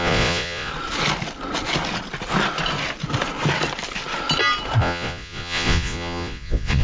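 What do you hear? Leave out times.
Digging among stones and tree roots: irregular knocks and thuds with some cracking and crumbling as rock and earth are worked loose.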